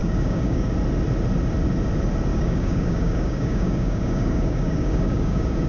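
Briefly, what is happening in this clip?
Helicopter in flight: steady engine and rotor noise with a thin, constant whine over it.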